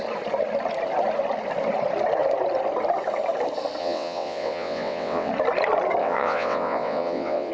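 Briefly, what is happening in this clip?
Underwater ambience picked up by a diver's camera.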